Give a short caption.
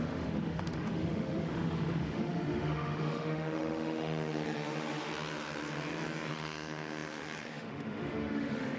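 Racing motorcycle engines at high revs, their pitch climbing and dropping again and again as the bikes accelerate, shift and pass.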